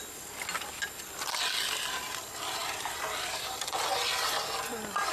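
A metal ladle clinking sharply against a metal wok and bowl several times, with soup being stirred and scooped in between.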